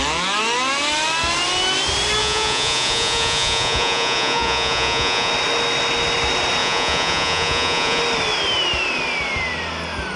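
Bosch plunge router switched on, its motor whine rising steeply as it spins up to full speed, then running steadily while cutting a slot in a bed board. About seven and a half seconds in it is switched off and the whine falls away as the motor winds down.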